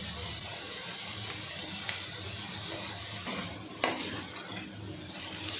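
Noodles sizzling in an open pressure cooker as they are stirred and tossed with a slotted metal spatula. A sharp knock of the spatula on the pan comes about four seconds in, with lighter ticks before it.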